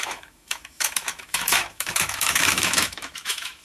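Gamera friction toy rolling across a tabletop, its friction motor's gears clicking and rattling rapidly for about three seconds before dying away. The owner suspects something has gone wrong mechanically inside it.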